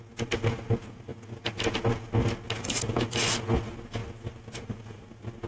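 Computer keyboard keys clicking in short, irregular runs of taps.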